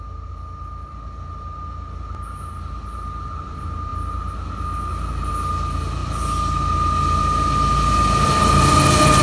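Florida East Coast GE ES44C4 diesel locomotives approaching and passing close by, their rumble building steadily louder. A single steady high tone grows with the rumble and drops slightly in pitch as the lead locomotive goes by near the end.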